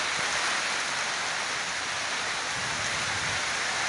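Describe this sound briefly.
Thunderstorm rain and wind: a steady hiss.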